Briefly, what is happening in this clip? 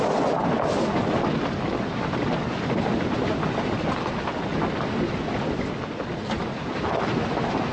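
Vehicle driving along a gravel dirt road, heard from inside the cabin.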